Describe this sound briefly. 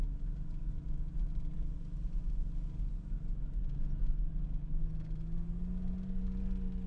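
Mitsubishi Pajero 4x4 engine heard from inside the cab while climbing a rough chalk track, under a heavy low rumble.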